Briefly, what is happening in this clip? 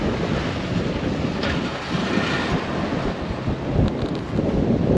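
Wind rushing over the microphone and road noise through the open window of a moving pickup truck.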